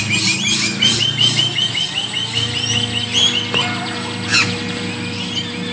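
Birds chirping in quick runs of short, high repeated notes, with one louder sharp call about four and a half seconds in.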